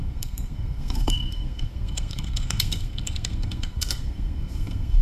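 Typing on a computer keyboard: a run of quick key clicks that stops a little after four seconds in.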